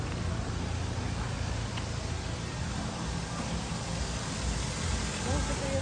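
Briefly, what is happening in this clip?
Slow-moving cars and pickup trucks passing close by, engines running at low speed with a steady low hum, with faint voices of people nearby.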